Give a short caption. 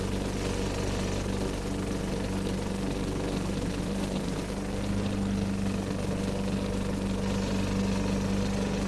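Walk-behind lawn mower running steadily as it is pushed across grass and fallen leaves, a loud even hum with a low drone.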